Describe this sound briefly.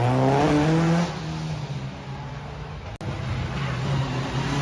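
Stage rally cars driven hard past the fence, engines revving high and dropping through gear changes, the pitch climbing and falling over and over as each car goes by.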